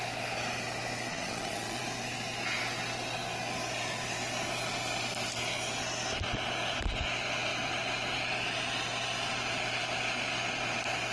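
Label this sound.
gas torch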